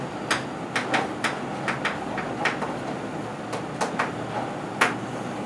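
Chalk tapping and ticking against a chalkboard as a word is written: about a dozen irregular sharp ticks over five seconds, with a short pause near the middle.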